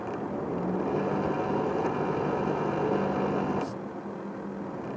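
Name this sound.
cooling fan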